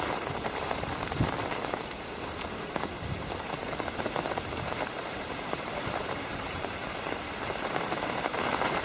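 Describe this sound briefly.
Steady rain falling, a continuous hiss dotted with small sharp drop ticks.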